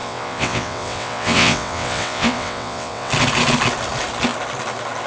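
Bissell vacuum running through its hose attachment with a steady rush of air, broken by irregular clinks and rattles as coins are sucked into the nozzle and up the hose, sometimes one at a time and sometimes several in a quick cluster.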